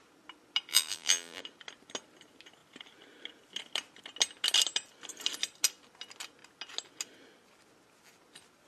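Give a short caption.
Steel bolts and washers clinking as they are run into the mounting bracket on a Nissan R200B differential.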